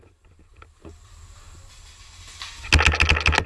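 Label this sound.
paintball marker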